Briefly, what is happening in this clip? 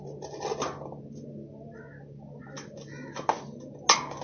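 An old rubber bicycle tyre being pulled and worked off a rusty steel wheel rim by gloved hands: scattered scrapes and rubbing, with sharp clicks.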